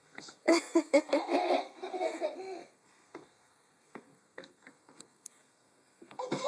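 Baby giggling in a quick run of short bursts for about two seconds, then a quiet stretch with a few faint clicks, and more giggling starting near the end.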